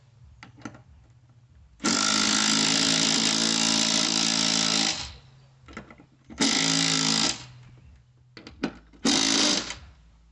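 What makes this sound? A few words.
power drill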